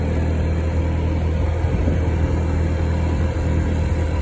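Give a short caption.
Honda motor scooter's small engine running at a steady pitch, a continuous low hum with a hiss of road and air noise over it.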